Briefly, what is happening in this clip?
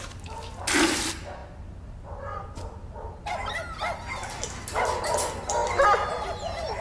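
Water poured and splashing over a puppy being bathed in a bucket.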